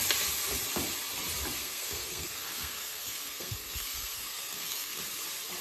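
Onions, shallots and leeks sizzling gently in a pot as they soften, stirred with a spatula, with a few soft knocks of the spatula against the pan.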